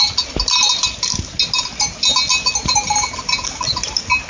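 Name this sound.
sheep bell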